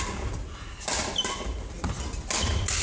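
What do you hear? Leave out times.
Badminton rackets striking a shuttlecock in a doubles rally.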